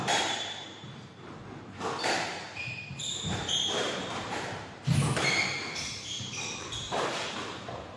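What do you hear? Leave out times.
Squash rally: the ball cracks off racquets and the court walls in a run of sharp, irregular impacts, with short high squeaks from the players' shoes on the wooden court floor between them, echoing in the enclosed court.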